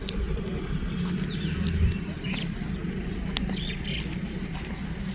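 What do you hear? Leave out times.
Outdoor ambience: a steady low hum with a few short high chirps and scattered sharp clicks over it.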